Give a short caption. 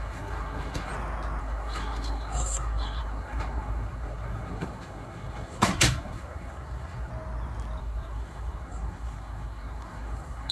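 Small birds chirping in short bursts on and off over a steady low rumble.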